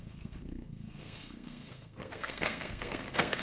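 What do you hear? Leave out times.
A cat purring steadily.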